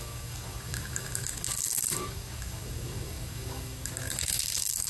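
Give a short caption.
Extra fine crow quill nib scratching across paper as it draws pen strokes.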